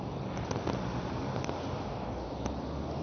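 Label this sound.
road traffic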